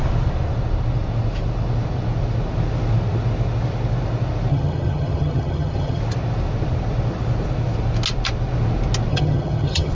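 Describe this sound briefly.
Cabin noise inside a Waymo Chrysler Pacifica minivan moving slowly.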